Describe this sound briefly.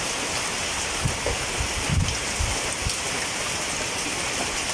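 Heavy rain falling steadily.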